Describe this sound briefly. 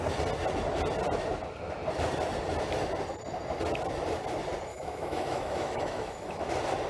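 JR Keihin-Tohoku Line E233-series electric train moving through the station platform: a steady rumble of wheels on rail with faint ticks.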